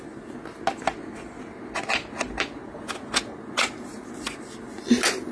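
Several irregular hard-plastic clicks and knocks as a jar-owl 21V cordless drill and its battery pack are handled, the battery being fitted at the base of the drill's handle. The loudest knocks come about two-thirds of the way in and near the end.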